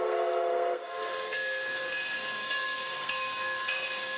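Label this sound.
steam locomotive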